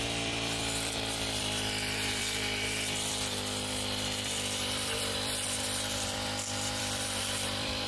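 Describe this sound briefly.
Petrol brush cutter running at low RPM.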